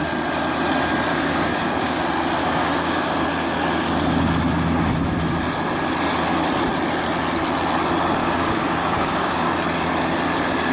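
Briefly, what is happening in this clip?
Bell 206 JetRanger-type light turbine helicopter running with its two-bladed rotor turning, a steady high turbine whine over the rotor's rumble, as it lifts off and flies away.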